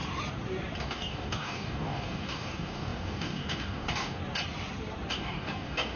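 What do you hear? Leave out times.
Food sizzling on a teppanyaki griddle, with a metal spatula scraping and clicking against the hot plate many times.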